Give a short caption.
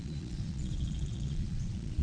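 Wind rumbling on the microphone, with birds singing short repeated trills.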